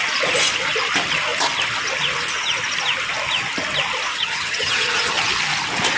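Oil sizzling and crackling on a cauliflower paratha on a hot iron tawa as a steel spoon spreads refined oil over it, with a couple of light clicks of the spoon.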